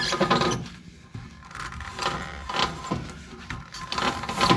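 The failed rear wheel bearing of a 1984 Mercedes 300SD (W126), crunching and grinding in uneven surges as the bare rear hub is turned by hand. This is the sound of a worn-out wheel bearing whose races are being chewed up.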